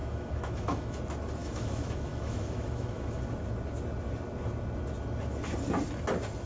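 Light clicks and taps as a component and a soldering iron are worked against a circuit board, several of them close together near the end, over a steady low hum.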